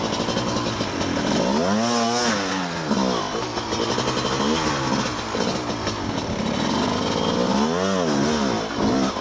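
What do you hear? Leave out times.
Dirt bike engine revving up and down as the bike climbs a rough, rocky trail.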